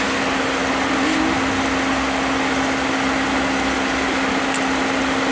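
Steady fan noise with a constant low hum, and one faint click about five seconds in.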